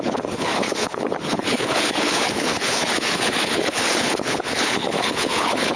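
Wind buffeting the microphone on the open deck of a moving ferry: a steady rushing noise with constant gusty rumbles, over the wash of the ship underway.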